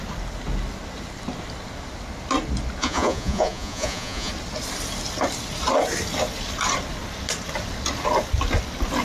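Irregular scrapes and clinks of a utensil working in a pot, starting a couple of seconds in and coming every half second or so.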